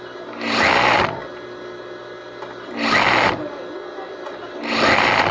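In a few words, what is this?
sewing machine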